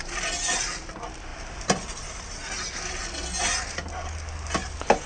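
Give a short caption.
A metal pizza-turning peel scraping across the hot stone floor of a Gozney Dome oven and clinking against it as a pizza is turned.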